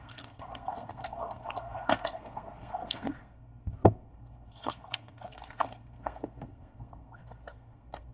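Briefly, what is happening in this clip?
Trading cards and their plastic sleeves and holders being handled: irregular clicks, taps and crinkling of plastic.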